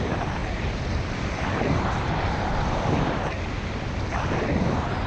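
Wind rushing over a GoPro Hero 5's microphone on a fast ski descent, with skis hissing and scraping over the snow in repeated swells as the skier turns.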